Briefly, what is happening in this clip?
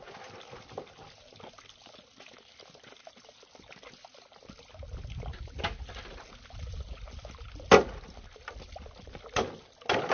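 Long green bamboo poles dragged along the ground, their trailing ends scraping and rustling over grass and a dirt path.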